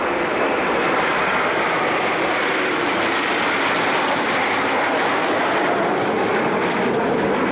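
A formation of Aermacchi MB-339 jet trainers flying past, their Rolls-Royce Viper turbojets making a steady, even jet noise.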